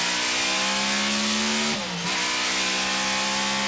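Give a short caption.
The 1.5-litre supercharged V16 engine of a 1953 BRM V16 Mk2 racing car at full cry, plausibly recorded on board.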